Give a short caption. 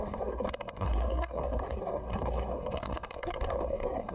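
Single-speed 29er mountain bike riding a dirt singletrack: steady rolling rumble from the tyres on the trail, with many small rattles and clicks over bumps.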